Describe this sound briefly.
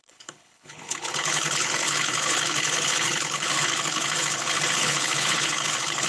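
Black domestic sewing machine stitching a seam through blouse fabric.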